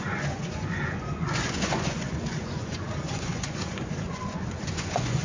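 Dry dirt and cement powder crumbling and trickling through fingers into a basin of powder, a soft gritty hiss with fine crackles. Birds call in the background, and a single sharp click comes about four and a half seconds in.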